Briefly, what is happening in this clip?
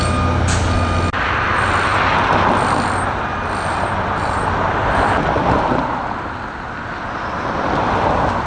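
Road traffic noise from passing cars and trucks.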